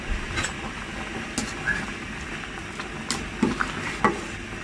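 Pot of macaroni at a rolling boil, bubbling steadily. A metal spoon stirring the pasta knocks against the aluminium pot several times.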